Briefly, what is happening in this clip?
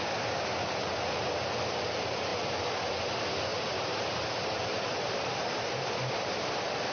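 Automatic carton folding and side-pasting machine running steadily: a loud, even mechanical rush with a faint high whine.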